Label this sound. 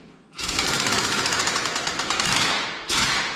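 power tool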